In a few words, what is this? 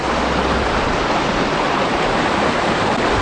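stream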